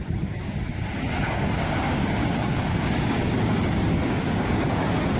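Ocean surf washing and breaking, with wind buffeting the microphone; the rush swells about a second in and holds steady.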